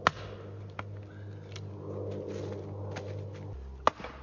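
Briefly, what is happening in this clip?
A hatchet splitting firewood into kindling on a chopping block.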